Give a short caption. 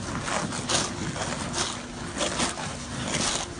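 Cattle grazing, tearing grass with their mouths.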